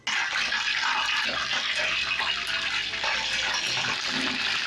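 Yellow-coloured potatoes going into hot oil in a steel pan: the oil starts sizzling suddenly and keeps up a steady, loud sizzle as they deep-fry.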